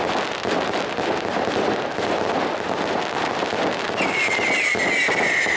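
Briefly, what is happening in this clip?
Consumer fireworks going off in a continuous barrage: a dense stream of bangs and crackling from rapid-fire cakes.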